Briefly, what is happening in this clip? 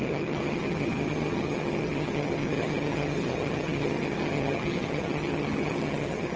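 A Moscow Metro 81-765/766/767 "Moskva" train pulls out of the station, its wheels and running gear rumbling louder as it picks up speed past.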